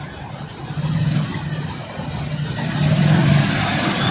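A motor vehicle's engine running, its low steady hum growing louder about a second in and again about three seconds in.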